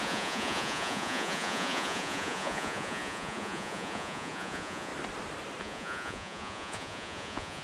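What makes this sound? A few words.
river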